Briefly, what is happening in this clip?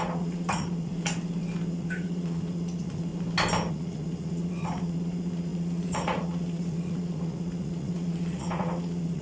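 A spoon stirring thick strawberry jam in a stainless steel pot, knocking and scraping against the pot now and then, over a steady low hum.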